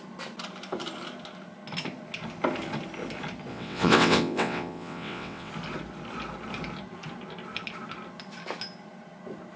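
Sieg SC4 lathe tailstock being slid along the bed and its live centre brought up against a cast-iron cylinder held in the chuck: irregular metal clicks and knocks, with a louder burst of clatter about three and a half seconds in.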